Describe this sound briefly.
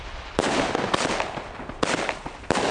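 Pyroland Ehrencake 16-shot consumer firework battery firing shot after shot.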